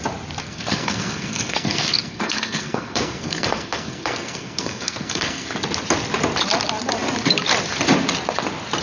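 Brick wall being demolished by hand: frequent short knocks and clatters of bricks and rubble, with people talking.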